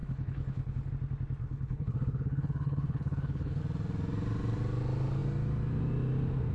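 Motorcycle engine running with a pulsing beat at low revs, then about two seconds in it opens up and the revs climb steadily as the bike accelerates away, the pitch falling back near the end.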